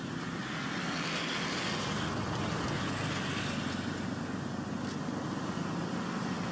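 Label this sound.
engine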